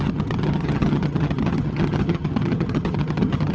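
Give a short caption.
Fireworks display firing a dense, continuous barrage, the bangs running together into an unbroken low rumble with crackling on top.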